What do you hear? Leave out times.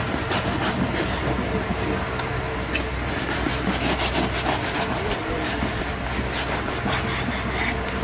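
A knife sawing down through the crust of a baguette, the crust crackling and rasping under the blade in many small cracks.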